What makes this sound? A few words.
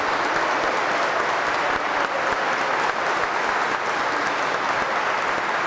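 applause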